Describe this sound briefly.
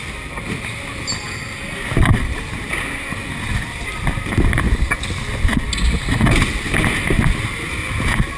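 Wheels rolling fast over skatepark ramps and floor.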